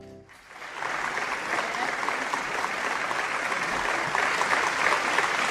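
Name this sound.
audience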